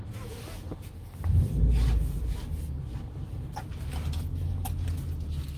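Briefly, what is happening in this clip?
Low rumble inside a moving car.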